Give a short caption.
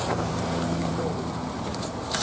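A few sharp clicks and knocks of pieces of wood being handled and set into a small wood fire.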